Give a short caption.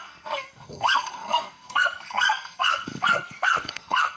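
German hunting terrier (Jagdterrier) baying at a wild boar.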